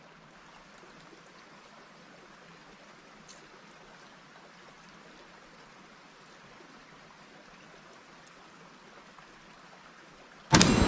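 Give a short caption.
A faint, even hiss.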